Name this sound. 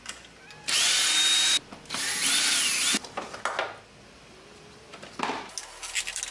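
cordless drill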